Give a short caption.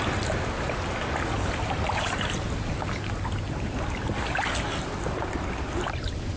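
Rowboat being moved with a wooden oar: the blade dipping and pulling through the water, with small splashes, drips and scattered light knocks.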